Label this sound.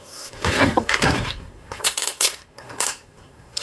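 multimeter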